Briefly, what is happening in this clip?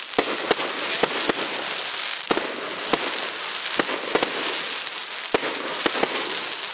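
Fireworks display: aerial shells bursting overhead in a rapid, irregular barrage of sharp bangs, with a continuous crackling hiss between them.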